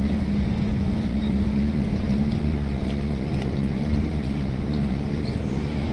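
The motor of a canopied wooden passenger boat running steadily, a low hum with one held note that lifts slightly at the start, then stays even.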